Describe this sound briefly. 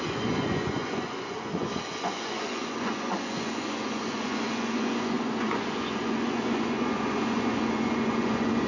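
Diesel engines of a Hyundai 210LC-9 crawler excavator and a Volvo articulated dump truck running steadily as the excavator's hydraulics swing and dump loads of sand, with a few sharp knocks.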